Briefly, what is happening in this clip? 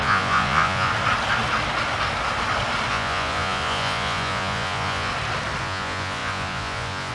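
Model train running past on its track, the wheels rattling and clicking over the rail joints; it grows louder as it passes nearest.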